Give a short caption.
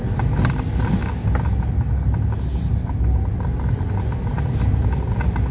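Mitsubishi eK Custom kei car driving along a narrow road, heard from inside the cabin.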